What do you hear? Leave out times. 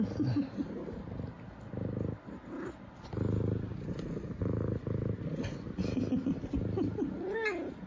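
F2 Savannah cat purring, the purr swelling with each breath.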